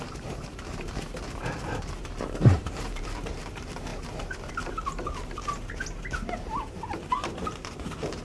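A cloth wiping a glass lightboard, faint, with a run of short high squeaks of the cloth rubbing on the glass in the second half. A single low thump about two seconds in.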